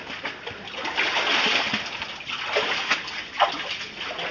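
Footsteps wading through shallow creek water: a stretch of splashing about a second in, then a few separate splashy steps.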